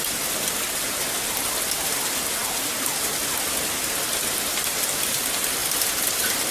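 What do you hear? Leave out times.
Steady rain falling: an even hiss of rain with many small, sharp drop ticks scattered through it and a few louder ones now and then.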